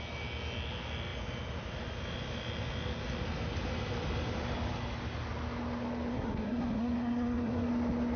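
Heat pump package unit running: a steady rush of fan air with a steady hum that comes in about halfway and grows louder, the sound cutting off suddenly at the end. The blower has been wired straight to the contactor to bypass a relay suspected of tripping, and the unit is now producing heat.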